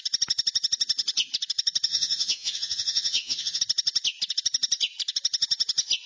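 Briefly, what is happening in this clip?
Long-tailed shrike (cendet) singing without pause.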